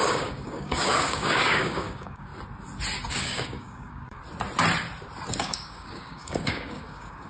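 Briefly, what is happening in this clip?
Hands handling kinetic sand and plastic toy sand molds: irregular crunches and crumbling of the sand, with sharp plastic taps and knocks as the molds and cutters are pressed and set down.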